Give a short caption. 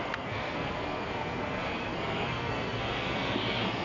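Steady outdoor background noise of road traffic.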